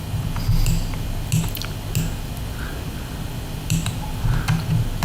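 A few scattered clicks of a computer mouse and keyboard, about six in all, short and sharp.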